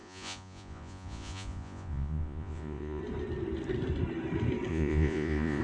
Sound effects > Vehicles
final bus 24
bus, finland